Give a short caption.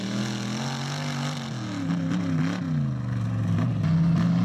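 Mud truck engine revving hard as it churns through a mud pit.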